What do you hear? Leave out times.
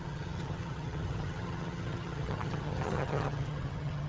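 An engine running steadily with a low hum that slowly grows louder, with a few light knocks over it.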